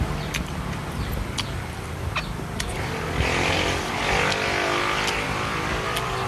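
A motor vehicle's engine running nearby over a steady low rumble, growing louder from about three seconds in and easing off near the end. A few sharp clinks of a metal spoon and fork against a ceramic bowl.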